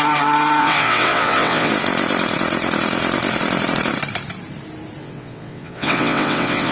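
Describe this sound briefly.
Hitachi 24cc two-stroke brush cutter engine pull-started and running.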